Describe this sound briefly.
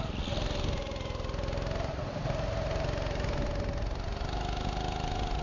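Indoor go-kart engine heard from the driver's seat, rising in pitch along the straights and dropping off several times as the driver lifts for corners.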